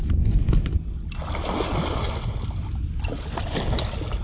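Water sloshing beside a small boat over a steady low wind rumble on the microphone, with a stretch of rushing, splashy noise in the middle as a hooked blue catfish is brought thrashing to the surface.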